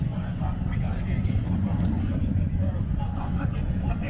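Night street ambience: a loud, steady low rumble with faint, indistinct voices of people talking.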